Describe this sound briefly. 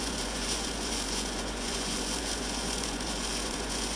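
Gas-shielded, wire-fed (MIG/MAG) welding arc burning steadily on a vertical plate joint as a dense, even hiss.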